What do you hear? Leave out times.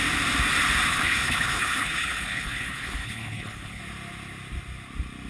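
Single-cylinder four-stroke engine of a 1980 Honda CB 250 RS motorcycle accelerating and easing off on a winding road. Its note climbs in steps and drops back at the gear changes, under heavy wind rush on the helmet or bike-mounted microphone.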